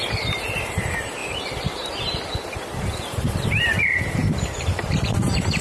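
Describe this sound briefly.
Small birds chirping in short repeated calls over outdoor ambience.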